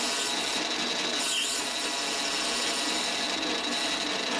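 Mini lathe running steadily with its chuck spinning, while a brass bar in the chuck is faced down to length. A brief higher-pitched sound comes about one and a half seconds in.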